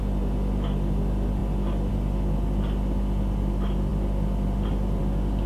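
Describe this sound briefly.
Steady low electrical hum of room tone.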